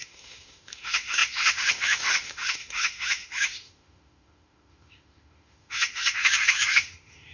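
Leaves, twigs and dry grass rustling and crackling as someone pushes through dense undergrowth, in a long bout and then a shorter one after a quiet pause. Near the end there is a short bird chirp and a low thump.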